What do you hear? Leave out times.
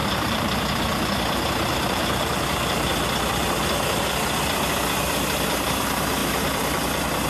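Volvo D12 12.1-litre inline-six diesel engine of a 2005 Volvo VN semi truck idling steadily.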